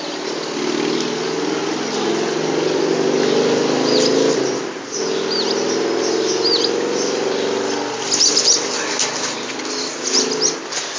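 A motor engine running steadily with a low hum that dips briefly in the middle and fades out near the end, while birds chirp now and then.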